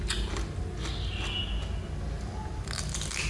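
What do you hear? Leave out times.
A person chewing close to the microphone on fresh cucumber and fried sausage, with wet mouth clicks and a few sharp crunches, over a faint low hum.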